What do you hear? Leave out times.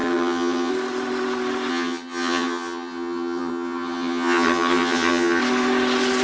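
Union Pacific steam locomotive's multi-note chime whistle blowing long, loud blasts.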